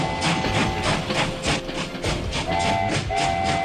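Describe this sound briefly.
Train running on rails.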